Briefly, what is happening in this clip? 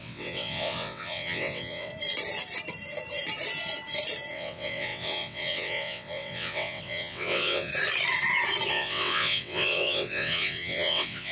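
Metal spatula scraping and clinking against the inside of a metal kadai as it spreads oil around the pan.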